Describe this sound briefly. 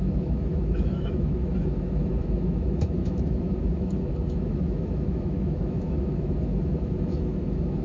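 Cabin noise inside a taxiing Airbus A320: a steady low rumble of the jet engines at taxi power and the airliner rolling along the taxiway, heard through the fuselage.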